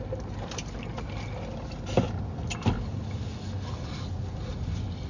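Steady low hum of a car running while parked, heard inside the cabin, with light rustling of a foil sandwich wrapper and two short sharp clicks about two and three seconds in.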